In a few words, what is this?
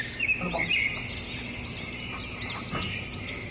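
bird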